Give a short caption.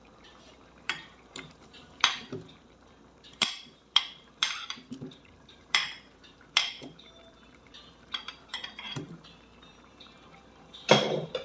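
A metal spoon clinking and scraping against a plate and a metal wok as chunks of vegetable are pushed into the pot: a run of sharp separate clinks.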